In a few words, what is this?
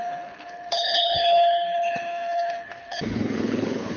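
motorcycle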